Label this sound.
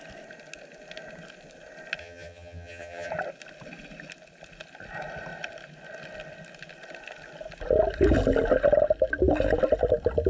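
water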